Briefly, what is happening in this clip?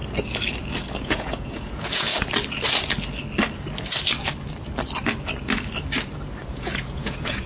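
Close-miked chewing and lip-smacking of a mouthful of cooked instant noodles eaten by hand, with a steady patter of small wet mouth clicks. A few louder slurps come as strands are drawn in.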